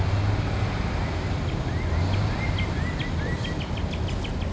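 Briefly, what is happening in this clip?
A low steady rumble.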